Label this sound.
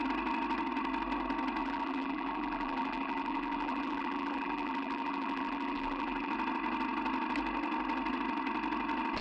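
motorcycle engine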